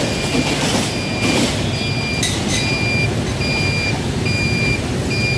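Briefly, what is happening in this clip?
The tail of the SE8 diesel-hauled passenger train clatters over the level crossing.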